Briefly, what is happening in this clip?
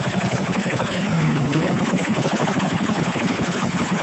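Car engine held on a two-step launch rev limiter, its exhaust popping and banging in a rapid, continuous machine-gun-like rattle.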